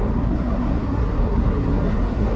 Knieper West, Stralsund, Deutschland - Hurricane Xaver over Stralsund
5 December 2013, 22:03